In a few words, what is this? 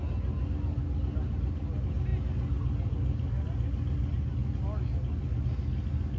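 car engine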